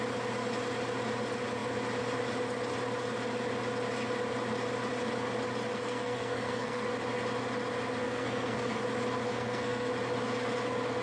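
Metal lathe running steadily while a cutoff tool plunge-cuts a groove into a turning metal workpiece: an even machine drone with a constant whine, unchanged throughout.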